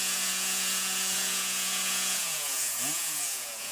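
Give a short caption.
Two-stroke gas chainsaw running at high revs as it carves into a wood stump. The engine note drops and climbs back several times as the throttle is eased off and squeezed again between cuts.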